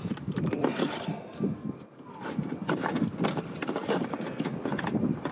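Socket ratchet clicking in quick strokes as a spark plug is unscrewed from the Corsa's 1.4 litre engine, the clicks coming thick and fast from about halfway in.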